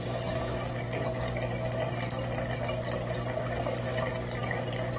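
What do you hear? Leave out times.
Aquarium water pump running with a steady hum, with water trickling and bubbling over it.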